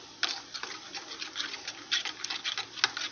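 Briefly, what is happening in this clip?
Metal spoon stirring thick spiced yogurt in an enamel bowl, clinking and scraping against the bowl's sides in a string of irregular ticks.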